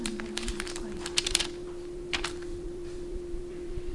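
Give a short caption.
Soft rustles and light clicks of baking parchment and croissant dough being handled, over a steady hum.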